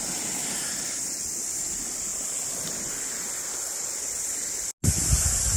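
Gentle waves lapping on the sand with wind on the microphone, a steady high hiss over it. It cuts out for a moment about four and a half seconds in, then comes back with louder low wind buffeting.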